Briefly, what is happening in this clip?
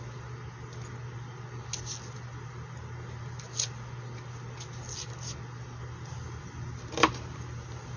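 Kitchen knife peeling and slicing a red onion on a plastic cutting board: scattered short taps and scrapes, with the sharpest knocks.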